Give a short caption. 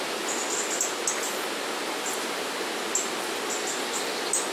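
Outdoor ambience.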